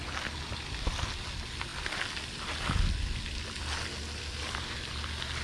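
Steady splashing patter of a pond fountain's spray falling back onto the water, over a low rumble, with a low thump about two and a half seconds in.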